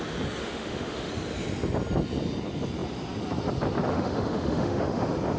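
Jet airliner engines running at taxi power, heard across the apron as a steady rumbling roar, briefly louder about two seconds in.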